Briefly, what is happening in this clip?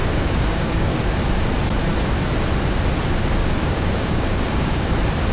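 Steady, even hiss of a relaxation noise track, level and unchanging, with faint high-pitched tones coming and going in short repeated pulses over it.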